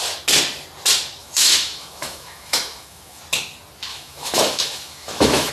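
Hand claps and slaps of a children's clapping-handshake routine: about a dozen sharp strikes at an irregular pace, the loudest about one and a half seconds in, bunching up near the end.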